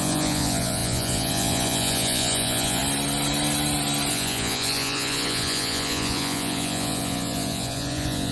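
A vehicle engine running steadily under load, its pitch sagging and recovering slightly a few times, typical of a tow vehicle pulling on a strap.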